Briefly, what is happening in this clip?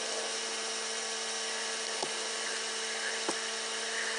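A faint, steady electrical hum with a few light clicks.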